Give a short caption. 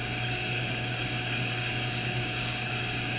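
Steady background hum of a small room: a low, even machine hum with a faint hiss over it, unchanging and with no distinct events.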